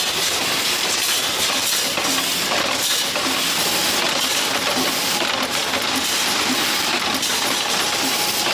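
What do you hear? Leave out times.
Automated food-factory processing machinery running steadily, with continuous clattering and rattling.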